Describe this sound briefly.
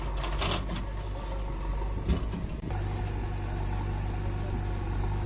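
Diesel engine of a JCB 3DX backhoe loader running as it loads soil into a tipper truck, a steady low hum with occasional knocks and clanks from the bucket and dumped soil.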